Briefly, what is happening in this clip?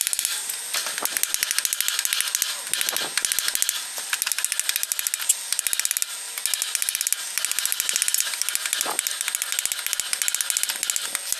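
A hand-forged kitchen chopper knife chopping repeatedly into a hardwood log, each blow a sharp knock.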